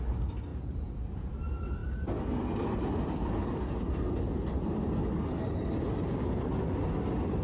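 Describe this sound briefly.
Container freight train's wagons rolling past close by.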